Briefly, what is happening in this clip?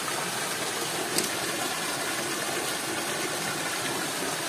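Waterfall water rushing, a steady even roar of falling water.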